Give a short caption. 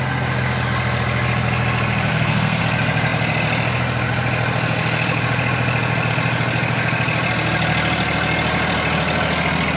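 Massey Ferguson 240 tractor's three-cylinder diesel engine running steadily while hauling a heavily loaded straw trolley.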